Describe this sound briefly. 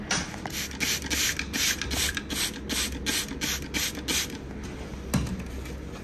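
Sandpaper rubbed by hand back and forth along a forged steel knife blade made from twisted wire.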